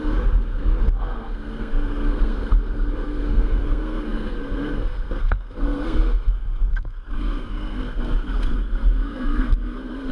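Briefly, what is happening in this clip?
Enduro dirt bike engine, heard close from the bike, revving up and down without a break as the rider works the throttle over rough ground.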